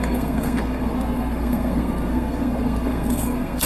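Salad being tossed in a stainless steel mixing bowl: a few faint light clicks over a steady low hum, then one sharp click near the end as the serving spoon knocks the metal bowl.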